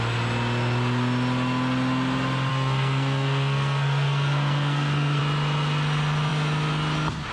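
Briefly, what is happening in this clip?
Dodge Ram's 12-valve Cummins inline-six diesel pulling hard under load on a chassis dyno, its note climbing slowly as the revs build.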